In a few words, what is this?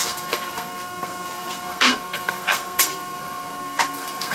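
impact driver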